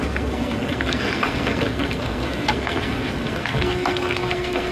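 Wire whisk stirring thin broccoli soup in a slow cooker crock: soft swishing and sloshing of liquid with many light clicks of the wires against the crock. About three and a half seconds in, a faint steady hum starts.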